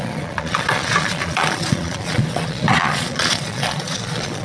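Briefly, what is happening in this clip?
Clear plastic packaging and bubble wrap crinkling and crackling in the hands as small parts are unwrapped: irregular sharp crackles scattered throughout, over a low steady background rumble.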